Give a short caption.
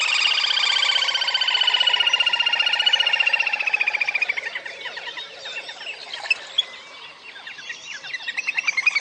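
Little grebe giving its rapid, high whinnying trill.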